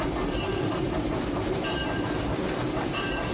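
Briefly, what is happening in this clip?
Vulcan steam locomotive running along the track, heard from inside its cab: a steady loud rumble and rattle of the running engine and wheels.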